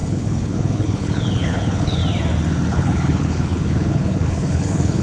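A motor engine running steadily with a low, even rumble. About a second in, two short high squeals follow each other, each sliding down in pitch.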